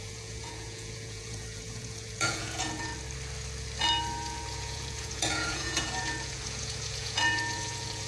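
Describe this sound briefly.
Metal ladle stirring potatoes and chickpeas in a metal karahi, its edge scraping and knocking sharply against the pan, over a faint sizzle of frying.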